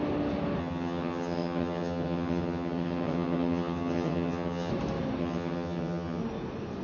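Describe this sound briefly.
Volvo B7TL double-decker bus with a ZF gearbox heard from on board while driving, its loud hoover-like whine sounding steadily over engine and road noise.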